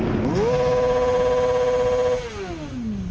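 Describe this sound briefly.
Sport motorcycle engine heard from the rider's seat over wind rush.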